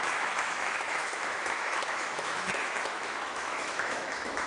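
Audience applauding, a steady spread of many hands clapping that tapers off near the end.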